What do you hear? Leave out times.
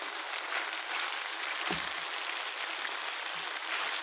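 Stir-fried noodles and vegetables sizzling in a frying pan, a steady hiss, with a few sharp knocks of a wooden spatula against the pan as they are stirred.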